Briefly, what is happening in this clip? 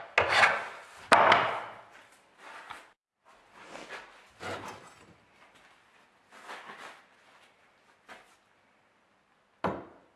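Hand file rasping along a steel machete blade, cutting the bevel by hand.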